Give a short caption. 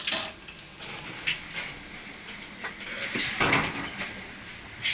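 A string of irregular sharp clicks and light knocks, handling noise from things being worked or moved by hand.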